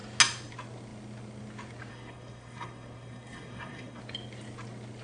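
A metal eating utensil clinks sharply against a dish once, about half a second in, followed by faint small clicks and scrapes of the utensil in the food.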